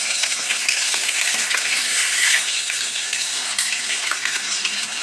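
Catla fish head frying in hot oil in a kadai: a steady sizzle full of small crackling pops.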